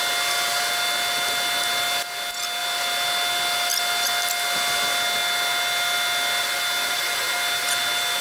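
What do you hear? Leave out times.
Washing machine wash motor, freshly restored after rust removal, running under power with a steady whine, dipping briefly a few times.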